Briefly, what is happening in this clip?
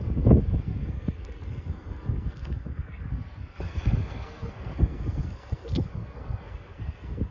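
Wind buffeting the microphone over small sea waves sloshing close by, with the mic held just above the water surface.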